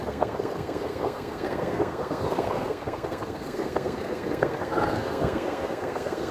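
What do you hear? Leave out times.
Wind rushing over the microphone of a handlebar-mounted camera on a moving e-bike, mixed with road noise: a steady, uneven rushing with no breaks.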